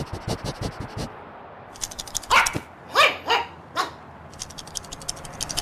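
A small dog barking three or four short times a little past the middle, between runs of rapid light clicks at the start and near the end: the dog's quick scurrying steps.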